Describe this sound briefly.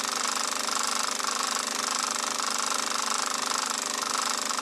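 Film projector running: a steady, unbroken mechanical clatter and whir with no pauses.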